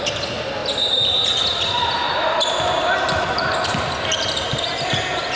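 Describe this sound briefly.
Basketball bouncing on a hardwood gym floor during play, under steady background chatter from players and spectators, echoing in a large hall.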